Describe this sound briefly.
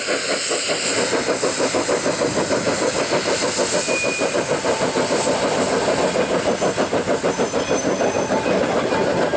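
Small industrial tank steam locomotives hauling a train of wagons, working hard with a rapid, even beat of exhaust chuffs and the rattle of the train.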